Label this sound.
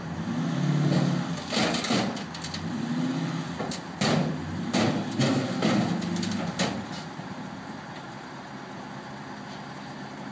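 car engine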